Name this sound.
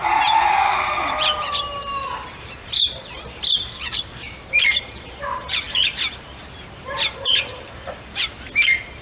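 birds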